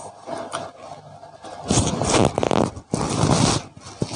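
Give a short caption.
Rustling and scraping in several short bursts.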